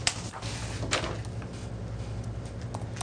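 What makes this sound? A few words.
paper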